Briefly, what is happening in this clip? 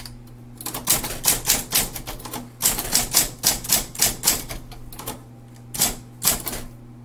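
Royal Award Series 1200 electric typewriter (model SP-8500) with its motor humming steadily.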